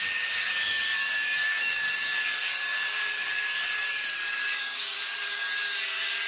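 DeWalt 60V Max Flexvolt 7-1/4-inch cordless circular saw (DCS578) ripping lengthwise through thick pressure-treated timber under load: a steady high motor whine over the hiss of the blade chewing wood. The pitch dips slightly partway through.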